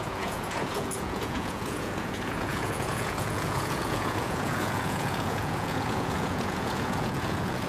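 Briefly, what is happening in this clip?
Steady rumble and hiss beside a standing Pendolino electric train at a station platform, with faint footsteps.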